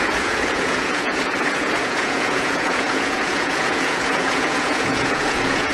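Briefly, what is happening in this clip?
Sustained applause from a chamber full of lawmakers, holding steady throughout.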